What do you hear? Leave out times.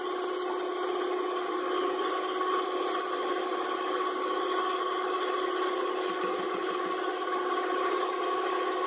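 Electric stand mixer's motor running at one steady speed with a constant whine, its twin beaters churning thick cookie batter as sugar is added.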